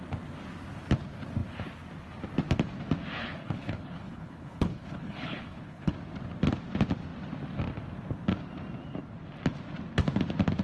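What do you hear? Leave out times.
Aerial fireworks display.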